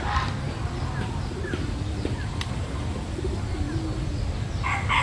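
Birds chirping outdoors in short scattered calls over a steady low background rumble, with a louder burst of calls near the end.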